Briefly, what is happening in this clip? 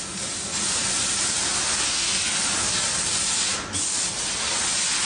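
Fiber laser cutting machine cutting steel sheet.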